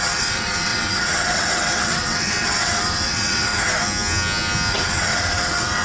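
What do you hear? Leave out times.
Philips Norelco Multigroom 7000 cordless trimmer buzzing steadily as it is run over the scalp, clipping short hair.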